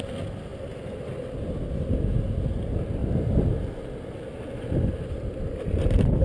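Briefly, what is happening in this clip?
Longboard wheels rolling on a concrete parking deck.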